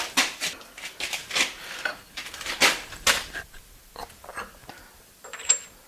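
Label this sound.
metal handling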